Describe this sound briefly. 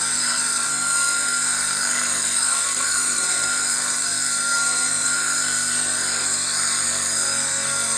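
Angle grinder with a cutting wheel running steadily under load, cutting through the metal casing of a small compressor to open it. It runs without a break.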